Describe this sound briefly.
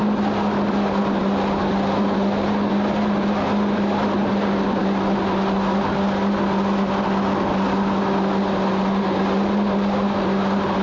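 2017 Kawasaki SX-R 1500 stand-up jet ski's four-stroke four-cylinder engine and jet pump running at a steady cruising speed, with water rushing under the hull.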